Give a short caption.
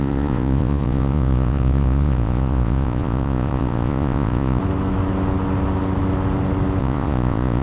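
Ultralight aircraft's engine and propeller running at a steady, unchanging speed.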